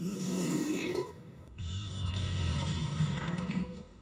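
A man belching twice after downing a glass of carbonated soda: a short burp, then a longer, lower one lasting about two seconds.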